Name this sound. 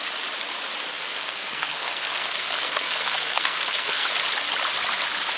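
waterfall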